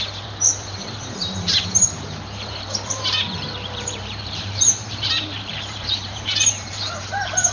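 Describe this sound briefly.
Wild birds singing.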